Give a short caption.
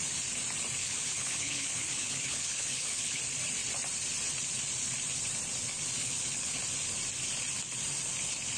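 Fish pieces frying in shallow oil in a nonstick pan, a steady high sizzle, with a spatula now and then scraping and turning them.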